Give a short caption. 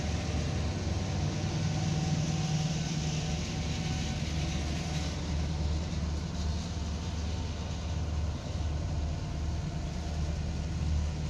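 Container freight train passing close by, headed by two KAI diesel-electric locomotives. The locomotive engines run with a steady deep drone.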